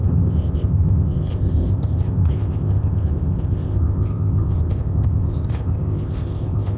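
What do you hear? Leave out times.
Hands squeezing and rolling crumbly ground-sesame paste in a stainless steel bowl.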